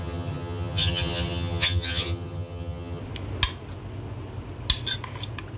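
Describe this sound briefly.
Utensils clinking and knocking against a bowl in short, irregular taps as pieces of soya chaap are moved into a curd-and-spice marinade. A steady low hum runs underneath.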